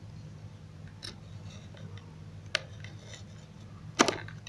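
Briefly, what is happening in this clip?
A snap-off utility knife cutting the seal of a small cardboard box.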